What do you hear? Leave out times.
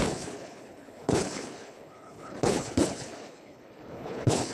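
Consumer aerial fireworks going off.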